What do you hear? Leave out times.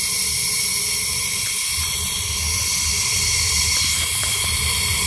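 Viessmann Rexola-biferral boiler's gas burner firing with a steady hiss. The burner has just been replaced.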